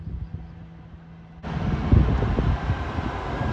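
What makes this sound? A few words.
bus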